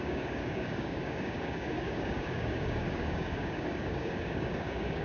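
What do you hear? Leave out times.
Floodwater rushing in a steady loud torrent.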